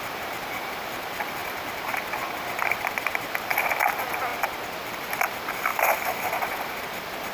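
Steller's jay pecking at and picking up peanuts in the shell, a scatter of light dry clicks and taps, with the sharpest knocks about four seconds in and again near six seconds.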